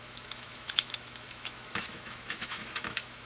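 Scattered light clicks and taps as rubber bands are stretched over and let go onto the plastic pins of a Rainbow Loom, with fingers handling the loom, over a faint low steady hum.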